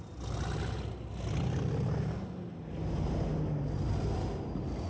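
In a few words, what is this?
diesel locomotive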